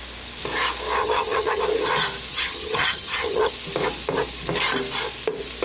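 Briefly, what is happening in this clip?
Diced onions sizzling in olive oil in a soup pot, softening toward translucent.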